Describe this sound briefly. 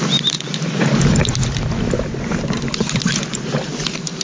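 Wind buffeting the microphone in spells of deep rumble, over a steady outdoor hiss with scattered sharp clicks and rustles from handling a fishing rod and reel.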